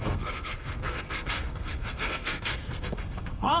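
Heavy panting of a footballer sprinting with a head-mounted camera, over rhythmic footfalls and low rumble on the microphone; a player shouts near the end.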